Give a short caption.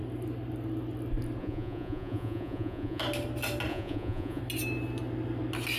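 Two metal spatulas tapping and scraping on a steel cold plate, chopping and spreading freezing beer into rolled ice cream.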